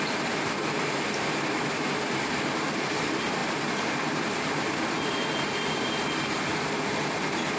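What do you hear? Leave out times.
Steady background hiss of room noise, even throughout.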